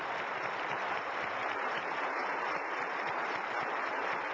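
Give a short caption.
A large audience in an auditorium applauding, dense and steady throughout.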